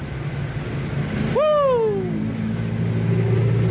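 Street traffic: a motor vehicle engine running steadily. About one and a half seconds in, a loud drawn-out cry, like a voice calling out, jumps up and then falls slowly in pitch.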